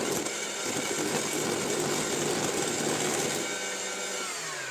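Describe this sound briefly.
Lidl Parkside PDM 600 C3 wood lathe running at low speed while a roughing gouge cuts into the spinning wood blank, a loud rough whir over a steady motor hum.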